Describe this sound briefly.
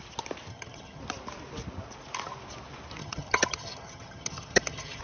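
Pickleball paddles striking a hollow plastic ball, sharp pops at irregular intervals with ball bounces among them, over distant voices.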